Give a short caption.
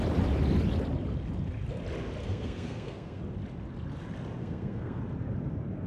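Seawater churning at the surface.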